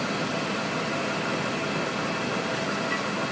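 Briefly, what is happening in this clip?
Steady engine noise, as of a fire engine idling.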